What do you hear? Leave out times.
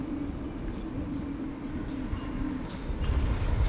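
Riding noise heard from a moving bicycle: tyre rumble and wind on the microphone.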